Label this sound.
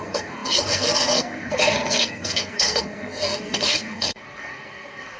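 ladle scraping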